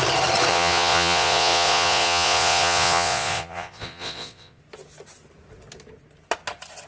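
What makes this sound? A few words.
impact wrench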